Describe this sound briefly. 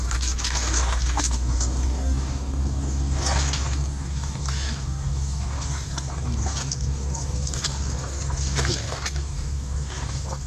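Shallow creek water sloshing and trickling, with scattered small splashes, as people wading in it grope through the mud by hand for mussels. A steady low hum runs underneath.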